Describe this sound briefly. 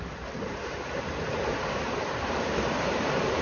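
Sea waves breaking and washing against basalt rocks.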